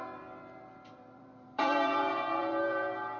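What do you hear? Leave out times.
Bronze church bells of an eight-bell peal in C, swung full circle on wheels and rung by hand.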